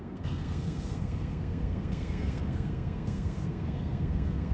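Cargo van's engine and road noise heard inside the cab while driving: a steady low rumble that gets louder about half a second in.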